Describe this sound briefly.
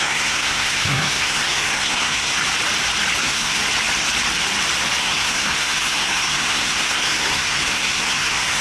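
Steady rush of water running into a koi pond.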